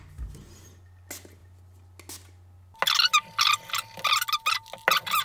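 Toothbrush scrubbing a circuit board wet with isopropyl alcohol to clean off solder flux: rapid scratchy bristle strokes begin about two and a half seconds in, after a few light handling clicks.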